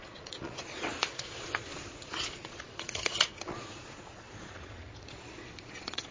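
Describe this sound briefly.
Several cats crunching and chewing dry kibble from bowls.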